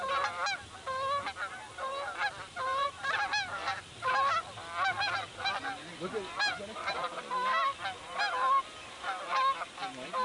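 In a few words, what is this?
goose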